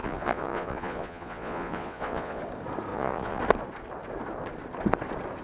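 Mountain bike rolling fast down a rough dirt trail: a continuous crunch and rumble of tyres on dirt, with a few sharp knocks and rattles as the bike hits bumps.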